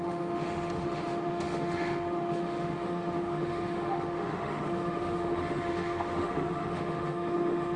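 Steady cabin drone of an Airbus A320 taxiing with its engines at idle: a constant hum with several steady tones over a hiss of air, even in level throughout.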